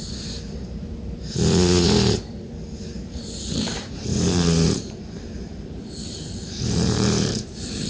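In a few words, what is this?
dog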